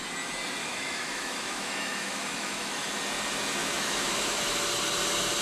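Air-bath blower of an MTI Air Massage Elite tub running its automatic purge cycle after the tub is drained, starting at low speed and slowly speeding up: a steady noise with a whine rising in pitch, growing louder throughout.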